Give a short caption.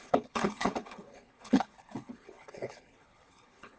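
Clicks, knocks and short scrapes of a hand tool and fingers against the hard plastic parts inside an opened speaker cabinet.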